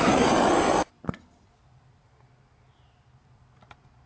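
Handheld blowtorch flame hissing loudly, cutting off abruptly about a second in. A couple of faint clicks follow.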